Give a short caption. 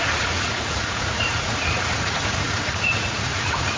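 Songbirds chirping in short, scattered high calls over faint outdoor background noise.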